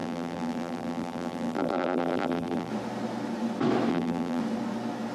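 Two knocks on a wooden desktop over a steady low hum: the first about one and a half seconds in, trailing into a short rustle, the second a sharper single knock about three and a half seconds in.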